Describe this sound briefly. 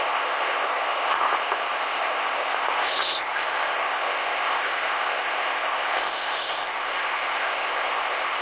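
Headwater mountain stream running over boulders and small cascades: a steady rush of water.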